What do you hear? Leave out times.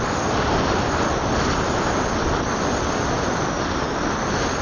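The Popwing's electric propeller motor whines over wind rushing past the onboard microphone.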